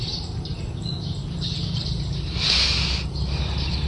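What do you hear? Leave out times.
Rural outdoor ambience: steady high chirping of birds and insects over a low rumble.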